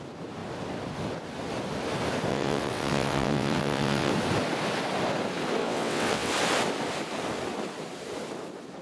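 Ocean surf washing up onto a sand beach, a steady rush of foam that swells to a peak about six and a half seconds in and ebbs again, with wind buffeting the microphone.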